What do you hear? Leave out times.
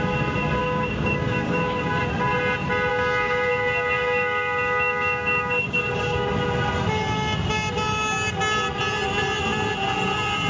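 A procession of motorcycles riding slowly past with engines running.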